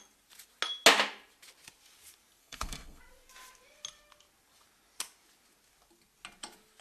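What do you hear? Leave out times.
Cordless impact wrench on a long extension hammering at rusted exhaust manifold bolts.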